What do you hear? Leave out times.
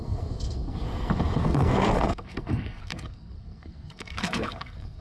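Water sloshing and splashing around a fishing kayak, over a low wind rumble on the microphone.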